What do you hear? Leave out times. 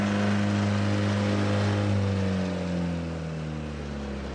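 GreenMech fast-tow wood chipper's engine running steadily at high speed.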